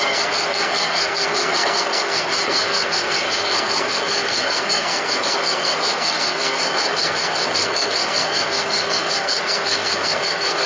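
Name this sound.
crossing bell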